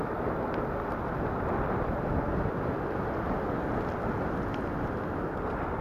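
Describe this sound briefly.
Wind rushing over a GoPro's microphone on a moving bicycle: a steady low rumble with road noise underneath.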